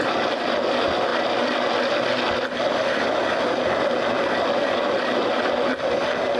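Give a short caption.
Hand (immersion) blender running steadily at its slow setting in a tall plastic jug, its blade head churning egg, mustard, lemon juice and olive oil and emulsifying them into mayonnaise as it is slowly drawn upward.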